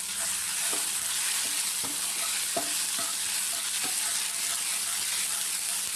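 Ginger-garlic paste and spice powders frying in hot oil in a pan, a steady sizzle, being stirred with a spatula that scrapes the pan about once a second. The masala is being fried until its raw smell cooks off.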